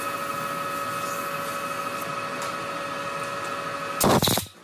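CNC lathe spindle running with a steady whine while emery cloth polishes the spinning part. About four seconds in, a short loud double blast, compressed air blowing the part off, and the whine cuts off right after.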